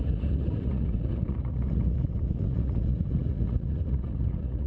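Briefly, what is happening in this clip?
Airflow buffeting the microphone of a wing-mounted camera on a hang glider in flight: a loud, steady, low wind rush.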